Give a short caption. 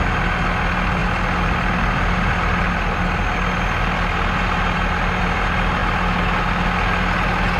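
Bulk tanker truck blowing powdered lime through a hose into a Terra Gator 8103 spreader's hopper: a steady engine drone under a constant rush of air.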